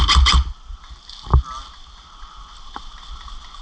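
Airsoft electric rifle firing a rapid string of shots, about six a second, that stops under a second in. A single sharp knock follows about one and a half seconds in.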